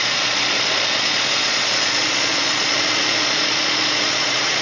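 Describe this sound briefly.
Electric food chopper with a stainless motor head on a glass bowl, running steadily as it purees pineapple flesh. Its motor whine creeps slightly higher in pitch.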